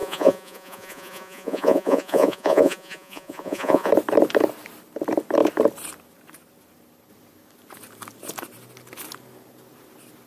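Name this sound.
dog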